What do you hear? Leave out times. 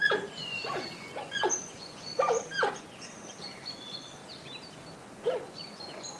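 Giant panda calling: about nine short calls, each falling quickly in pitch, mostly in pairs with pauses between.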